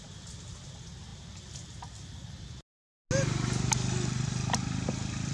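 Outdoor ambience with a steady low hum, scattered sharp clicks and a few short chirps. The sound drops out completely for about half a second just after two and a half seconds in, then comes back louder.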